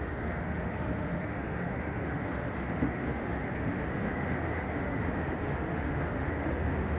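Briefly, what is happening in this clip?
Alco C424 and C430 diesel locomotives, with their 251-series engines running, passing slowly with a freight train, with the wheels sounding on the rails. The sound is steady and continuous, growing slightly louder as the units come level.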